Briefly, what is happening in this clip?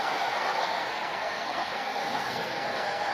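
Freight train of open wagons rolling past at speed.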